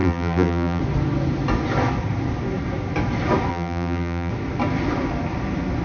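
Long metal spatula stirring and scraping pork cooking in coconut milk in a stainless steel pan over a gas burner, with a steady sizzle. A sharper scrape comes about every second.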